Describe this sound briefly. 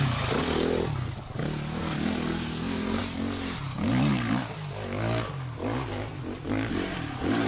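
Sherco 450 SEF-R dirt bike's single-cylinder four-stroke engine revving hard under acceleration off-road, its pitch rising and falling with the throttle.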